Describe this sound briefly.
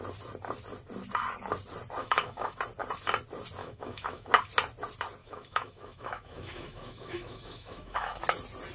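Stone roller (batta) grinding dried red chillies on a flat grinding stone (sil): a quick run of rasping back-and-forth strokes as the chillies are crushed into paste.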